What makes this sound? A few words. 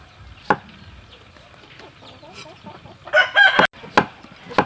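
rooster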